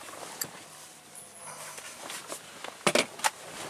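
Soft rustling and handling noise as a person settles into a vehicle's front seat, with a quick run of sharp clicks about three seconds in.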